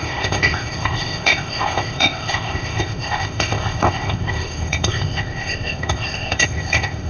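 Stirring gelatin mix into boiling water in a bowl: a utensil clinks irregularly against the bowl while the powder dissolves.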